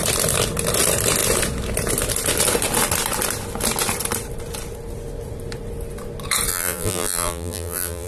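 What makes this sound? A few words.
wrapper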